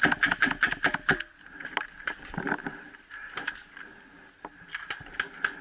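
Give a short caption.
Paintball markers firing: sharp pops scattered throughout.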